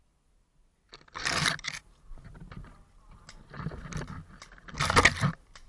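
Scraping and crunching noises close to the microphone, with scattered small clicks. There are two louder bursts, about a second in and again about four and a half seconds in.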